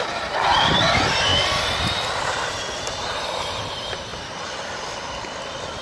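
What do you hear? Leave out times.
Radio-controlled lowrider truck's electric black-can sport motor whining as it is driven.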